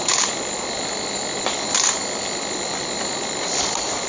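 Steady high-pitched insect drone of the rainforest. Over it come a few short rustling clicks and one sharp click about four seconds in.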